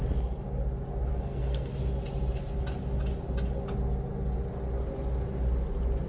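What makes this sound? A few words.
boat engine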